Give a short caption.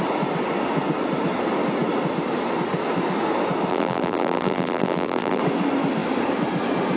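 Long freight train of open and tank wagons rolling past at close range behind an ÖBB Taurus electric locomotive.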